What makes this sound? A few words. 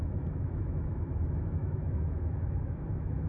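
car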